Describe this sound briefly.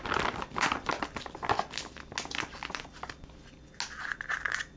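Clear disposable plastic gloves crinkling and rustling as hands roll gimbap.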